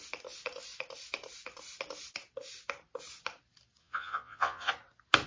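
Maybelline Lasting Fix setting spray's pump bottle spritzed rapidly over and over, about four or five short hissing sprays a second, for the first three and a half seconds. Then a few fainter clicks and one sharper click about five seconds in.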